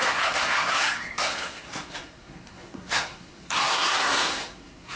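A metal scraper scraping over a tile: a quick run of short scrapes, then a few single strokes, the longest about four seconds in.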